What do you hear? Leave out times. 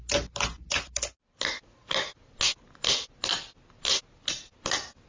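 Hands pressing and squishing slime, giving crisp crackling pops.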